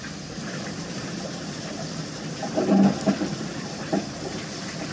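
Heavy rain pouring down, a steady hiss, with a short low sound about three seconds in.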